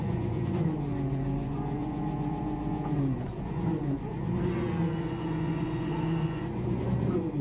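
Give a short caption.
Nissan forklift's engine running, its pitch sagging and recovering again and again as the hydraulics are worked to open, close and rotate the roll clamp attachment, with a higher whine rising over it several times.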